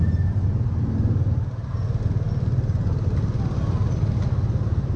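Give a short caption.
Motorcycle engine running steadily under the rider in slow town traffic. Indistinct voices come and go over it.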